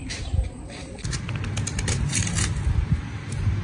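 Crisp rustling with a run of sharp clicks, like things being handled, joined by a low rumble from about a second in.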